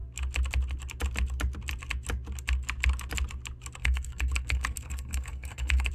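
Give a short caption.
Mechanical computer keyboard being typed on fast and without pause, a dense run of key clicks over a steady low hum.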